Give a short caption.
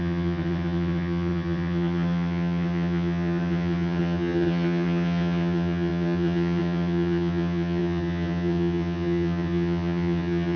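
Motorboat engine running steadily at speed, with water rushing past the hull.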